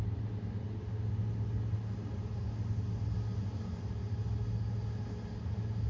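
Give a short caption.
Onboard ride noise of an Alstom Citadis light rail train running at speed: a steady rumble of wheels on rails with a constant low hum and faint steady whine, swelling slightly now and then.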